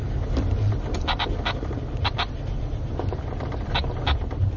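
Jeep Wrangler on 40-inch mud-terrain tyres crawling over a rocky trail: a low, steady rumble of engine and tyres, with short, sharp clicks or creaks coming irregularly every second or so, often in pairs.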